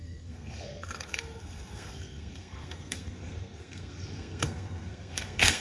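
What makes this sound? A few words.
impact driver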